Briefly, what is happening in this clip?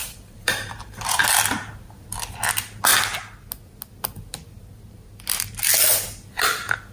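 Tiny plastic beads and confetti rattling as they are shaken and poured out of a plastic toy case into a plastic tray, in a series of short bursts with a few sharp plastic clicks from the case.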